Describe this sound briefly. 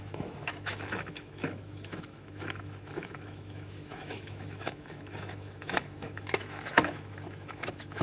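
Steel garden hoe scraping and chopping through soil and weeds, a run of short scrapes and clinks.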